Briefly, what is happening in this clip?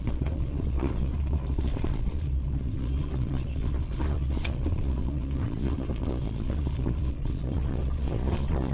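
Quad bike riding over a rough dirt track: a steady low drone of engine and wind buffeting the microphone, with frequent sharp knocks and rattles as the machine jolts over bumps.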